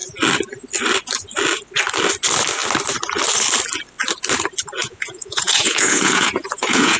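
Crunching and chewing of potato chips close to the microphone, in a run of short crackly bursts, with the crinkle of the plastic chip bag as a hand reaches in for another chip near the middle.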